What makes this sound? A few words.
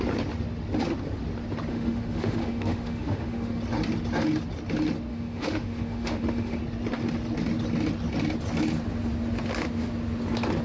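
sewing machine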